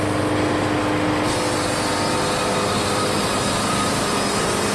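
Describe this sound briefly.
Wood-Mizer LT70 band sawmill running steadily, its engine holding an even, unbroken drone.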